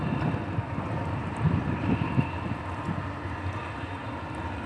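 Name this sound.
wind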